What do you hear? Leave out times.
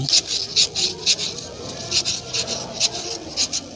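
Stiff paper rustling in a string of short, irregular crackles as the wings of an origami flapping bird are worked by pulling its tail.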